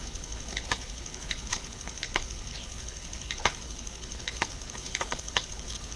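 Slow, irregular typing: about fifteen faint key clicks on a computer keyboard, spaced unevenly, over a faint steady hiss.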